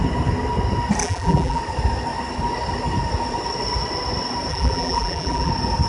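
FORSUN FS1630ATC CNC router running, its spindle head travelling along the gantry: a steady high whine made of several fixed tones over an uneven low rumble, with a sharp click about half a second in.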